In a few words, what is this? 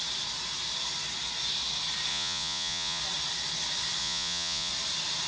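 band saw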